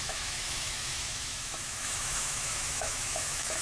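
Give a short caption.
Diced onion and carrot sizzling in hot oil in a stainless steel skillet, a steady frying hiss with a few light clicks.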